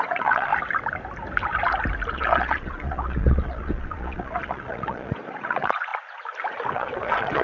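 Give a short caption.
Shallow river water splashing and gurgling, with scattered clicks and scrapes.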